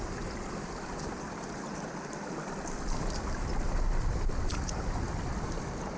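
Shallow stream water running steadily over rocks, with a low rumble swelling for a couple of seconds about halfway through and a few faint clicks.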